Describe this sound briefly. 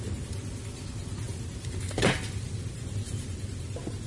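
Wooden beehive frames being pried loose in their box with a hive tool.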